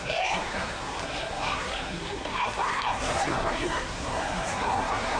This mall is located next to the Parque de la Reserva de Lima, which has a history Reserve in honor of the reserve troops that participated during the War of the Pacific in the defense of the city of Lima. At the present time, the circuitomagico de las aguas, an icon of the city of Lima and symbol of the recovery of Lima's public spaces, operates. The integration mall also borders the national stadium of Peru, and with a church, a mall that is full of culinary mixtures for the delight of its public.